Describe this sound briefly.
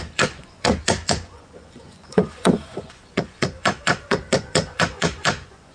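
A hammer striking a steel punch against the seized, rusty gear shaft of an old hand drill, to drive out the rust-stuck part.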